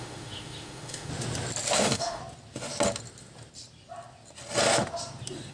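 Three short knocks and rustles of wires being handled against a metal amplifier chassis, the middle one a sharp click.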